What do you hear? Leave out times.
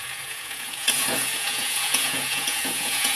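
Paneer and potato cubes sizzling in hot oil in a kadhai while a spatula stirs and scrapes them through the masala.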